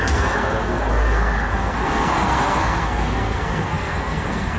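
Outdoor street ambience with a steady low vehicle rumble and traffic noise, strongest for about a second near the start. A single sharp knock comes just before it.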